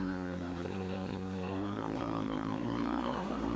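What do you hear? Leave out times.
Yamaha Warrior 350 ATV's single-cylinder four-stroke engine, on an aftermarket exhaust with a carburettor, running under load on a dirt trail. Its pitch rises and falls again and again with throttle and gear changes.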